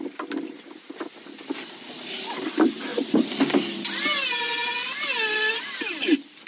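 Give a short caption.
A handheld power tool motor running in two spells, its whining pitch wavering up and down as it works against the wood.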